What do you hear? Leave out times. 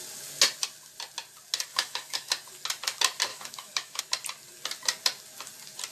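A hand squeezing and mixing cubes of white bread into raw eggs in a bowl.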